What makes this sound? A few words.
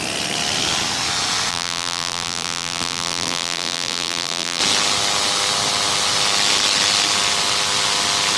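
paramotor engine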